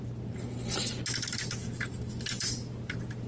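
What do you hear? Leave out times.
Small hard-plastic clicks and scrapes, irregular and in little clusters, as toy sniper rifle accessories are pressed into a Transformers figure's plastic hands. A steady low hum runs underneath.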